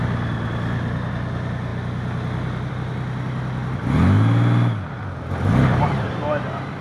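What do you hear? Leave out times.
A vehicle engine running.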